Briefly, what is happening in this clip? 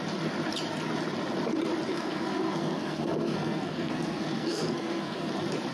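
Close-miked eating sounds at a hotpot: wet chewing and slurping of broth-soaked food, with scattered short clicks of chopsticks.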